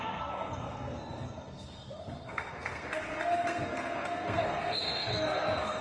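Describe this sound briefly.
Basketball game play in a large, echoing gym: the ball dribbling on the hardwood floor, with short high squeaks of shoes and players calling out.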